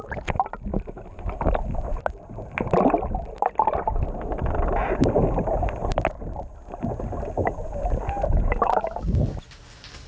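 Water sloshing and gurgling around a camera dipped at the waterline beside a boat hull, muffled and low, with many sharp clicks and knocks. It drops quieter about a second before the end.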